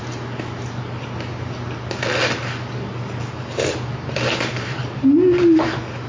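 Eating sounds: a spoon clicking and scraping in a plastic food container, with chewing. About five seconds in comes a short hummed "mm", the loudest sound, with a click right after it; a steady low hum runs underneath.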